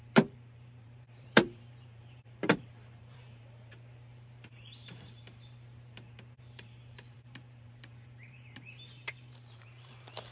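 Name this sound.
heater ducting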